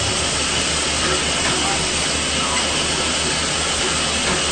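Steady hiss of steam escaping from a standing Victorian Railways J class steam locomotive, with a low throbbing hum underneath.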